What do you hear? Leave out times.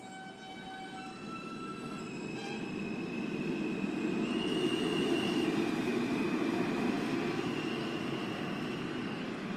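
Alstom-built R160A-1 subway train accelerating out of the station: its traction motors whine in a series of rising steps over the wheel-on-rail rumble.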